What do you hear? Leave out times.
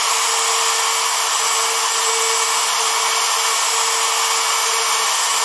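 CNC router motor running at a steady speed with a constant whine while a V-bit engraves letters into a sign board.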